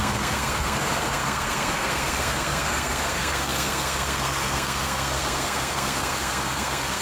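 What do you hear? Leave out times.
Steady rush of a shallow, rocky creek flowing over stones.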